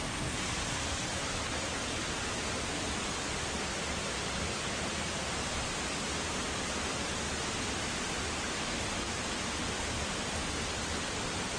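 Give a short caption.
Waterfall rushing steadily: an even, unbroken wash of water noise.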